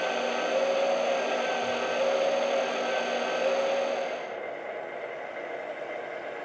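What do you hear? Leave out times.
1/14-scale RC hydraulic excavator's built-in hydraulic pump running, its tone wavering up and down as the transmitter sticks work the hydraulics.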